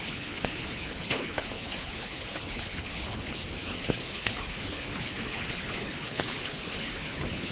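Rain and hail falling steadily: an even hiss with scattered sharp ticks of hailstones striking.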